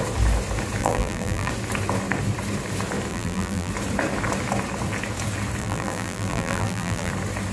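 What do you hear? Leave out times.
Coconut water boiling in an aluminium saucepan on a gas burner, bubbling steadily with many small irregular pops.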